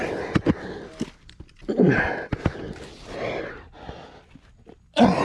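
A climber breathing hard, with several loud, strained exhalations and grunts whose pitch falls, from the effort of jamming hands and feet up a crack. A few sharp knocks come in between.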